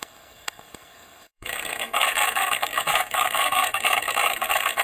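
Soft, steady hiss of rain with a few sharp drip clicks. About one and a half seconds in it cuts off, and a much louder, steady, rapid rattling noise like a running machine takes over.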